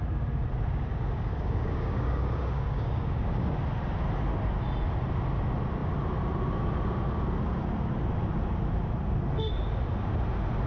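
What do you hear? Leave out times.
City road traffic: a steady low rumble of engines and tyres, with short horn toots from other vehicles several times.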